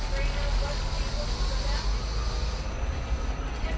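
Inside an electric shuttle bus in motion: a steady low rumble of the bus rolling along the street, with faint voices of other people in the background.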